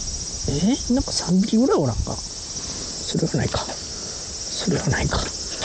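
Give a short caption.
Steady high-pitched chorus of summer insects.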